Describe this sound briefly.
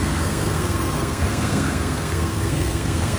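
Sailing catamaran under way at sea: wind buffeting the microphone over the rush of the bow wave and wake along the hull, with a steady low hum underneath.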